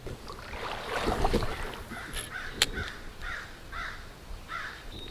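Water sloshing around the camera as it is lifted out of the creek, then a bird calling five times in a row, about every half second.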